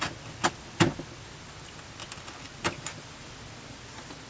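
A few light clicks and taps of hands handling a cardboard doll box, the strongest about a second in.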